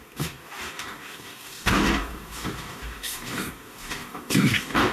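A door bangs once, sharply and loudly, about two seconds in, followed by a couple of quieter knocks or creaks around five seconds in as someone moves through the doorway.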